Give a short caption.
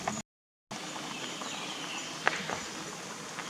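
Mountain bikes rolling over a gravel road toward the microphone: tyres crunching on loose gravel with scattered clicks and small knocks.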